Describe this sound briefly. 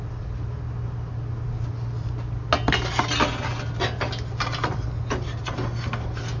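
Metal hand tools and parts clinking and clanking in irregular bursts during reassembly work on a car, over a steady low hum.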